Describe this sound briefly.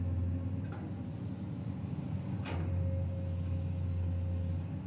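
Komatsu hydraulic excavator's diesel engine running steadily under load while it digs and heaps wet mud.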